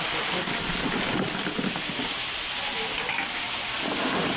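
Steady rush of running water, with oyster shells clattering and scraping against each other.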